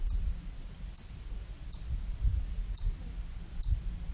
Audio recorded by Helen Geglio. Buffalo wallowing in pond and nearby birds. Recorded at an Arts in the Parks Soundscape workshop at Ouabache State Park, Bluffton, IN. Sponsored by the Indiana Arts Commission and the Indiana Department of Natural Resources.
21 July 2019, ~16:00